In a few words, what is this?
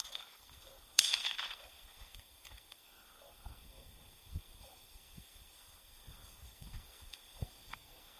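shotgun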